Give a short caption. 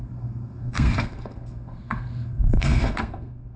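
Ball-peen hammer striking a steel center punch against the piston nut of a hydraulic hoist cylinder: about eight sharp metallic strikes at uneven intervals. The nut is being peened so it cannot back off the rod.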